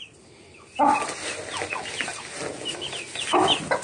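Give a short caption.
Chickens clucking in a coop.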